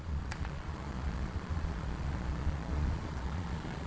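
Steady low rumble of background noise, with one sharp click of chalk on the blackboard about half a second in.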